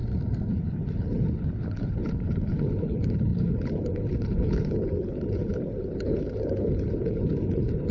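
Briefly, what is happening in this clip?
Steady rumble of wind on the microphone and tyre noise from a bicycle rolling along an asphalt path, with scattered small clicks.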